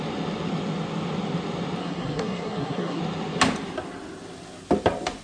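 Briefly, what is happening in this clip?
Power XL air fryer's fan running with a steady hum.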